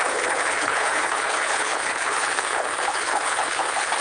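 Hundreds of ping-pong balls raining down and bouncing on a table-tennis table, a dense, steady clatter of light plastic hits.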